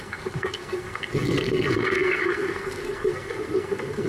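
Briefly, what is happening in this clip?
Scuba diver's regulator breathing heard underwater.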